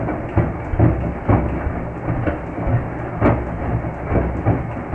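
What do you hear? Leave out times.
Indesit front-loading washing machine in its main wash.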